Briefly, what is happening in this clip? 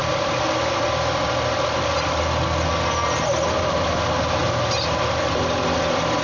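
Hot air rework gun blowing steadily over a laptop motherboard's graphics chip, reflowing its solder to mend joints that no longer reach the board.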